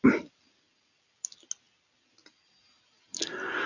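A few faint, sharp clicks over a quiet call line, two of them close together about one and a half seconds in, followed by a soft breath just before speech resumes.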